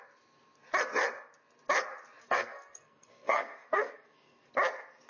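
A four-to-five-month-old German shepherd puppy barking in a temper tantrum: about nine loud, sharp barks, mostly in quick pairs with short pauses between.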